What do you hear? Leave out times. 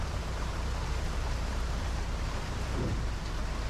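Heavy squall rain falling steadily on a catamaran's hardtop roof and clear cockpit enclosure, an even hiss, with a low steady hum underneath.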